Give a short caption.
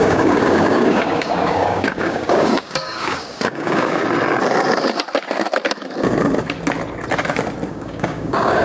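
Skateboard wheels rolling on rough asphalt and concrete, broken by many sharp clacks of the board striking the ground, in a run of separate takes.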